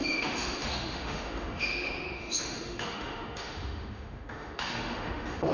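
Table tennis ball being struck back and forth by bats and bouncing on the table during a rally: a run of sharp clicks and pings, some with a short high ring. A louder, fuller noise comes in near the end.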